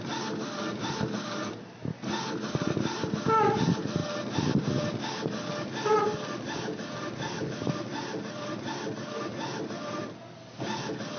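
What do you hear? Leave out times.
Epson Stylus S22 inkjet printer, converted into a homemade direct-to-garment printer, printing onto a T-shirt: its print-head carriage runs back and forth with rapid, steady ticking.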